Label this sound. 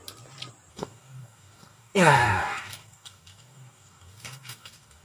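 sigh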